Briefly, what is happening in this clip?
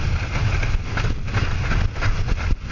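Heavy wind buffeting on the microphone over the rush and spray of water under a slalom windsurf board planing at speed, broken by frequent brief dropouts.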